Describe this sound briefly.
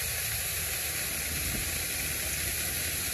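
Outdoor traffic ambience.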